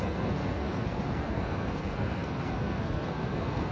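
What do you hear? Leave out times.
Steady, even noise like a loud hiss with a low rumble, holding at one level with no pitch or rhythm.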